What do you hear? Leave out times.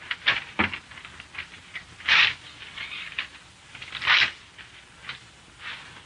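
Scattered rustles and light knocks of paper being handled at classroom desks.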